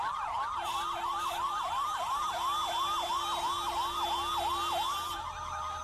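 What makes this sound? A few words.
siren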